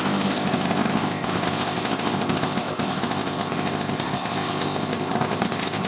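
Junior dragster's small single-cylinder engine running steadily at idle, a fast even rattle.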